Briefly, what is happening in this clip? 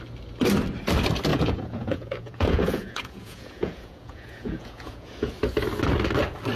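Irregular knocks and clatter of hard plastic car trim and liftgate parts being handled.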